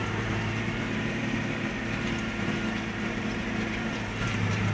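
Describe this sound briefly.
Case IH CS150 tractor's diesel engine running.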